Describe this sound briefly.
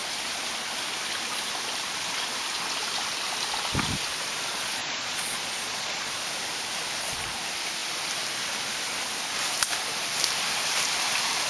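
A bush stream rushing over rocks.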